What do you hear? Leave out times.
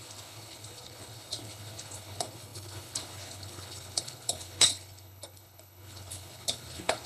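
Metal spoon stirring a wet mix of beaten egg, corned beef and corn in a bowl, with irregular clinks of the spoon against the bowl.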